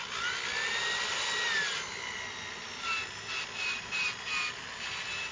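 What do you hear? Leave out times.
Cordless drill spinning a 400-grit sanding disc against a clear-coated alloy car wheel: a steady motor whine with abrasive rubbing as the clear coat and tarnish are sanded off, the drill running below full speed.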